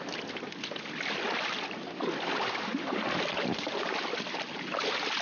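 Splashing and sloshing of feet wading through shallow water over a stony riverbed, in irregular bursts, while an inflatable boat is towed through the water.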